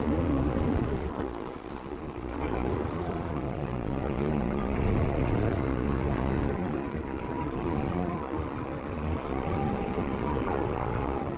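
Forklift engine running, its pitch rising and falling as the revs change.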